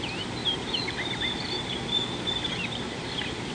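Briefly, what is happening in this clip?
Wild birds chirping and calling in many short, overlapping notes over a steady outdoor background.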